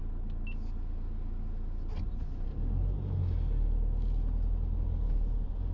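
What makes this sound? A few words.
motorhome engine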